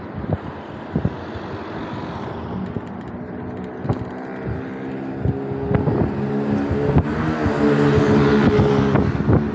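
A motor vehicle's engine hum rises, passes close by and fades, loudest about seven and a half to eight and a half seconds in. Irregular knocks and rattles from a bicycle being ridden run throughout.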